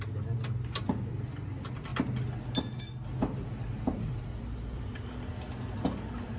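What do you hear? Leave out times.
Ratchet wrench clicking in quick repeated strokes, with metal tools clinking, as suspension bolts under the car are worked. A steady low hum runs underneath.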